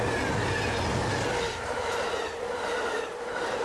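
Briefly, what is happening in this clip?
Amtrak Southwest Chief passing at speed.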